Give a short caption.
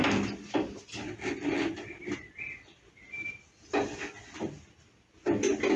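Clunks, knocks and metallic rattles from a 12-inch combination jointer/planer as its jointer tables are unlatched and swung up to change it over to planer mode. It comes as several separate handling bursts with short gaps between them.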